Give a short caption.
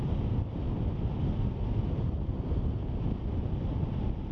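Steady, loud wind rushing over the microphone of a camera mounted on a hang glider in flight: the airflow of gliding, buffeting the mic with a continuous low rumble.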